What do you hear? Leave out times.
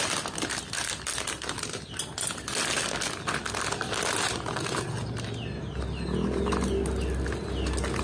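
Foil-laminate packaging crinkling and tearing as hands pull it open around a new carburetor, in irregular crackly bursts.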